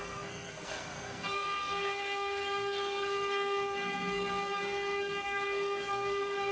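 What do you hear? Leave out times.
3.0 kW spindle of a wood CNC router running at high speed with a steady high-pitched whine while a V-bit engraves a line into a wood board.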